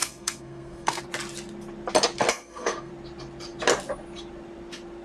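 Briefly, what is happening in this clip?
Irregular metallic clinks and clicks from small tools and metal parts being handled on a workbench.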